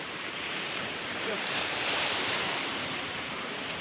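Surf washing on the shore with wind buffeting the microphone, a steady rushing that swells briefly about two seconds in.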